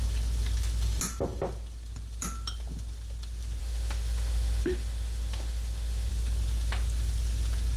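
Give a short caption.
Cubed tempeh frying in olive oil in a cast-iron skillet.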